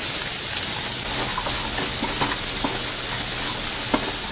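Green peas and spices frying in oil in a non-stick pan: a steady sizzle, with a few light knocks of a wooden spatula as they are stirred.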